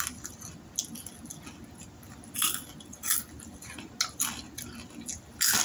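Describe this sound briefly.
Popcorn being chewed in many short, crisp crunches.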